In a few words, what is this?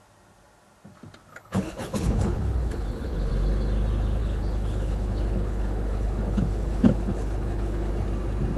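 car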